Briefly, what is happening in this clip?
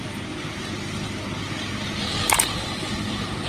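Diesel engines running steadily, from a farm tractor pulling a trailer and a wheeled excavator.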